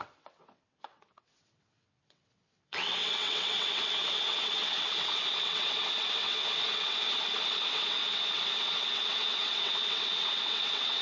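Stick blender motor unit being clicked onto its chopper bowl with a few knocks. About three seconds in, its motor starts and runs steadily with a high whine, puréeing roasted eggplant pulp with yogurt, tahini, garlic and lemon juice.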